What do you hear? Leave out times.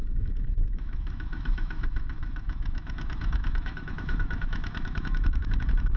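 Two-wheel walking tractors' single-cylinder diesel engines running steadily while pulling loaded trailers through a muddy field. The sound changes abruptly a couple of times as one tractor gives way to another.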